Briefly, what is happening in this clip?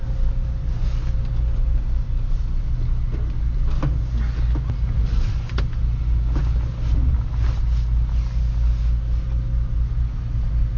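Toyota pickup truck moving slowly in reverse, a steady low rumble from its engine and tyres heard from inside the cab, with scattered light clicks and knocks.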